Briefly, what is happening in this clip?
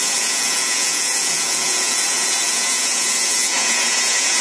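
Large sawmill band saw running steadily while a log is fed through it, a high-pitched, even whine-and-hiss of blade and wood.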